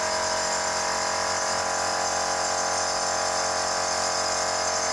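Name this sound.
air compressor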